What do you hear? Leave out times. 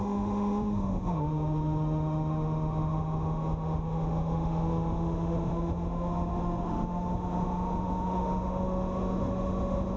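The Exomotive Exocet's 1.6-litre Mazda Miata four-cylinder engine running hard on track.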